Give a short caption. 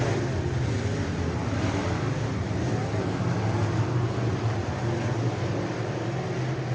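Pack of dirt-track race cars running laps on the oval, their engines making a continuous loud drone.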